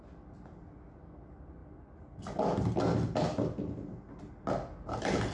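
Plastic sport-stacking cups clattering rapidly as they are stacked up into pyramids and then swept back down on a stacking mat, in two quick bursts of clicks and knocks about a second and a half each.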